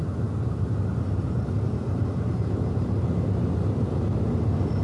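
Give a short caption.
A State Railway of Thailand GE diesel-electric locomotive, No. 4547, hauling a passenger train as it approaches.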